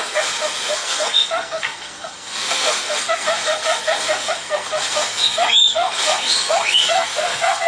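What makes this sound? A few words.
squirrel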